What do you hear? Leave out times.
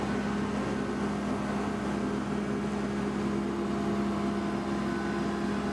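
Mobile boat hoist (travel lift) driving with its engine running at a steady note, while its warning beeper sounds in regular short beeps.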